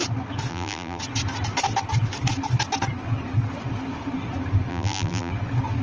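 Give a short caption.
Scattered light knocks and clicks of food preparation at a kitchen counter, coming at an uneven pace, over a low hum.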